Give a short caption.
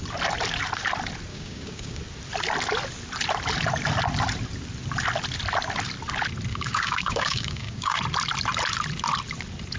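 Water sloshing and splashing in uneven clusters of strokes, over a steady low rumble.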